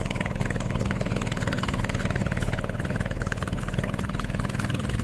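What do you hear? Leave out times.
Boat tractor's 20 hp Chinese diesel engine running steadily, its level dipping briefly a few times.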